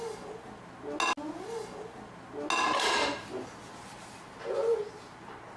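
Clean dishes clinking and knocking together as pans and ceramic bowls are put away: a sharp ringing clink about a second in, a louder clatter about three seconds in, and another clink near the end.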